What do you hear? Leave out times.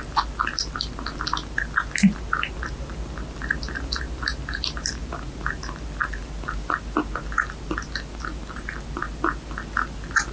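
Kitten suckling formula from a small nursing bottle.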